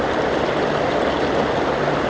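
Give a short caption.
River water rushing steadily over rocks and shallow rapids, an even, unbroken stream sound.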